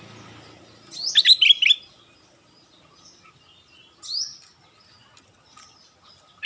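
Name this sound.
bulbul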